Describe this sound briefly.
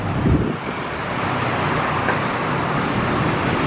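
Steady traffic noise from a busy city road.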